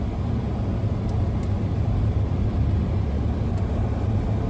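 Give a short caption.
Steady low rumble of a car's engine and tyres on the road, heard from inside the cabin while driving.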